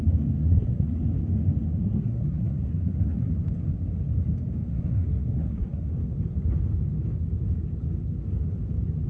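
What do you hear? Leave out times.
Narrow-gauge train running: a steady low rumble from the Motor Rail & Tramcar Co locomotive and its wagons on the rails.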